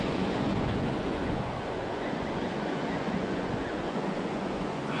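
Ocean surf breaking and washing around the legs in a steady rush, with wind buffeting the microphone.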